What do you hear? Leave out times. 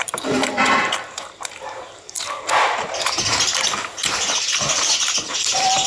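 A person chewing a mouthful of rice and greens close to the microphone, with many small wet clicks and lip smacks.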